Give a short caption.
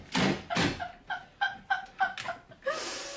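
A woman laughing hard.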